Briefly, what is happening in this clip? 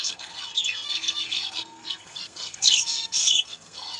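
Zebra finches calling non-stop.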